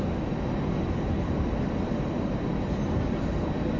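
Airliner cabin noise while taxiing: a steady low rumble from the jet engines and the wheels rolling on the taxiway, with a faint high steady tone above it.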